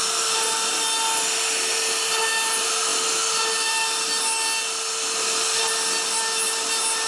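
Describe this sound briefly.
CNC router spindle cutting a carved relief into a wooden panel: an even hiss of the bit chipping wood over a steady machine tone.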